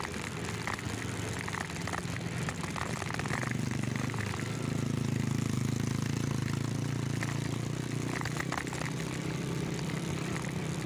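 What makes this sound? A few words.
motorcycle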